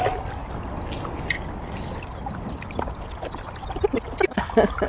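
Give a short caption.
Paddles pulling through calm canal water, with gurgles, trickles and drips from the strokes.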